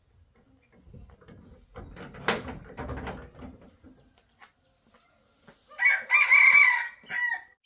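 A rooster crowing once, a long call in several parts about six seconds in, followed by a short call near the end. Before it come a couple of seconds of muffled knocking and rustling.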